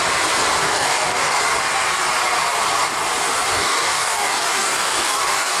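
LSWR 0298-class 'Beattie' 2-4-0 well tank steam locomotive No. 30585 drifting in with its coaches, giving a loud, steady hiss of steam with no exhaust beats.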